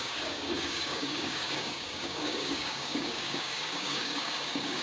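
Rendang spice paste of ground chilies, shallots and garlic sizzling and bubbling in hot oil in a wok, a steady hiss, while a spatula stirs it. The paste is far into frying, cooked to the point where the oil has separated out.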